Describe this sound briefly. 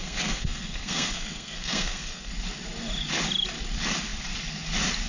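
Bamboo grass stems swishing and rustling in about nine short, sharp strokes as they are cut and pulled by hand.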